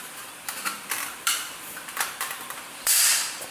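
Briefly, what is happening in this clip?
Plastic clicks, rattles and snaps of a folding FMG-9 spring airsoft gun being unfolded by hand and its parts locked into place.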